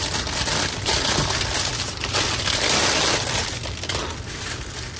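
Small plastic bags of diamond painting drills crinkling as they are handled and sorted by hand, in a few louder rustles that die down near the end.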